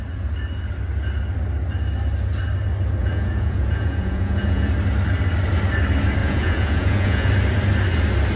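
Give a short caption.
Amtrak GE P42DC Genesis diesel locomotives pulling into the station. The deep engine rumble grows louder as the lead unit approaches and passes close by.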